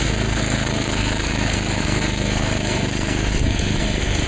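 Small garden-tractor engine of a Sears Custom 7 mud mower running steadily with a pulsing beat as the tractor drives across the lawn.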